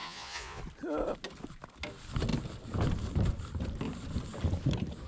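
Hollow thumps, knocks and rumbling from someone moving quickly across a plastic floating pontoon, with handling noise on the camera, heaviest in the middle of the stretch and stopping near the end.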